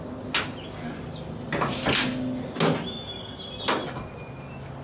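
Wooden truck-bed camper being pushed and slid into a pickup's bed: four sharp knocks about a second apart, with scraping in between.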